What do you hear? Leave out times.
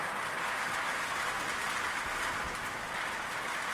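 Heavy rain pouring down in a storm: a dense, steady hiss of a downpour.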